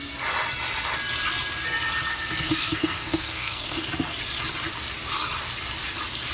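Kitchen tap turned on and running steadily onto cut potatoes in a perforated stainless steel colander: a continuous rush and splash of water.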